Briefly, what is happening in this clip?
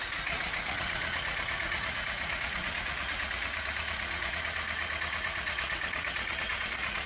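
Ursus C-330 tractor's two-cylinder diesel engine running at low revs with an even beat while the tractor is driven.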